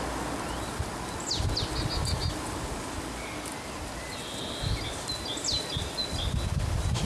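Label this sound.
songbird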